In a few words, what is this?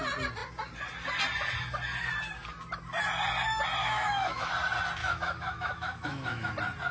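rooster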